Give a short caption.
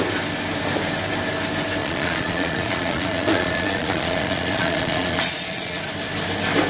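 Automatic jumbo-roll toilet paper cutting machine running with a steady mechanical hum.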